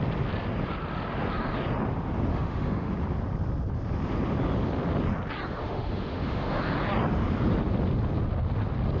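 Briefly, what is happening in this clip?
Rushing airflow buffeting the camera microphone during a paraglider flight.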